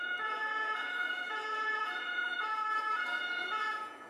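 Two-tone emergency vehicle siren, switching back and forth between two pitches about every half second, fading out shortly before the end.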